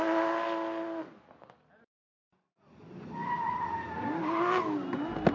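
Drift car engine held at high revs with tyre squeal, fading out about a second in. After about a second of silence it comes back with its pitch rising and falling, two sharp cracks, and a low drone coming in near the end.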